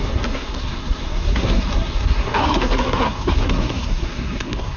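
Mountain bike ridden fast down a dirt forest trail: wind buffeting the microphone with a low rumble over the rush of knobby tyres on dirt and the bike rattling over bumps. A louder burst of tyre-on-dirt noise comes about two and a half seconds in.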